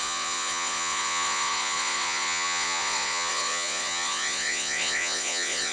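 Steady drone made of several sustained tones. From about halfway a wavering, swirling sweep rises over it.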